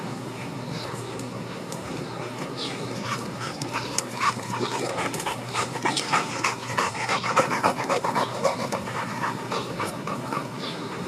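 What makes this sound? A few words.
dog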